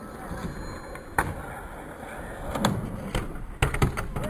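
Skateboard wheels rolling on tarmac, a low rumble that grows louder as the board comes close, with several sharp clacks of the board near the end.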